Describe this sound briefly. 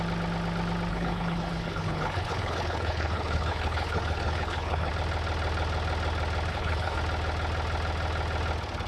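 Ford 555 backhoe's diesel engine running at idle, its note shifting a couple of times as the front bucket and backhoe arm are lowered.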